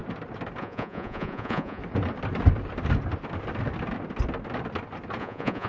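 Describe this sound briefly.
Heavy rain falling on a Dodge Sprinter camper van, heard from inside: a steady dense hiss of rain with many separate drop hits.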